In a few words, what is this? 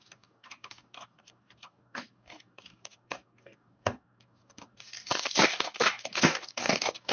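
card pack wrapper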